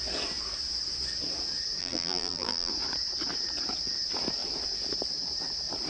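A steady high-pitched chorus of night insects, with scattered short crackles and rustles from spotted hyenas feeding on a zebra carcass in the grass.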